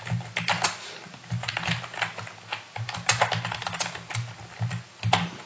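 Typing on a computer keyboard: a run of irregular, quick keystroke clicks.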